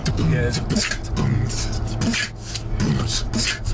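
Beatboxer demonstrating mouth-made flam snares, two snare sounds such as a "PF" and a "K" landing almost together, in a run of sharp strokes about two a second. A car's steady low running hum sits underneath, heard inside the cabin.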